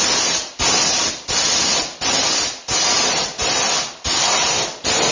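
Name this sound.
spray gun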